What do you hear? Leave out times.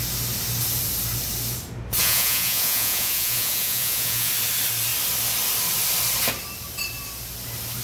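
CNC plasma cutter torch cutting holes in thin 6061 aluminium sheet.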